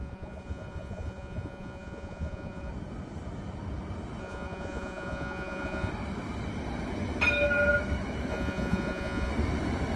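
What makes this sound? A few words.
train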